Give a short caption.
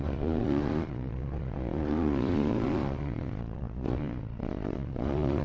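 Motocross bike engine revving hard and easing off over and over.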